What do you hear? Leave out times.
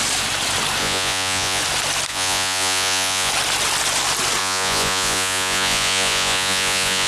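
Range Rover Sport L494 crawling slowly up a steep loose gravel slope, its engine running low under a steady crunch and hiss of tyres on gravel and stones, with a few sharp clicks of stones popping out from under the wheels. The car is struggling for traction after getting stuck.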